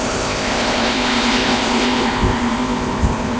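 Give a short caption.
Shark upright vacuum cleaner running steadily as it is pushed back and forth over carpet: a constant motor hum and airflow noise, with a few soft low bumps from the strokes.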